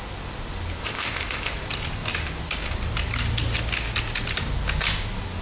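Computer keyboard typing a password: a quick run of key clicks that starts about half a second in and stops near the end, over a low steady hum.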